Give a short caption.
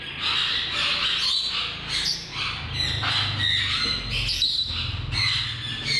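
Many caged parrots squawking and chirping, a dense run of short shrill calls overlapping one another without a break; the most prominent calls come from sun conures.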